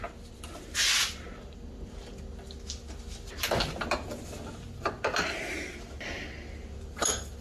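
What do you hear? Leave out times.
Scattered metal clanks and clicks of hand-tool work at a bench vise: the vise's sliding T-handle and an adjustable wrench knocking against the vise and the power ratchet's motor housing.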